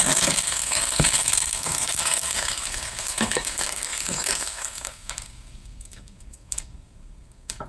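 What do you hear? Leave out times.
Egg frying in a nonstick pan.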